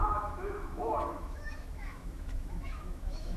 Russland, Stalingrad Mamaew Kurgan 2
Volgograd Oblast, Russia